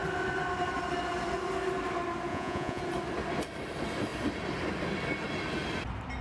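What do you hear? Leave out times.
Nathan K5HL five-chime air horns on GE Evolution Series freight locomotives sounding several long blasts over the rumble and wheel clatter of approaching trains. The horn is played as a warning for grade crossings.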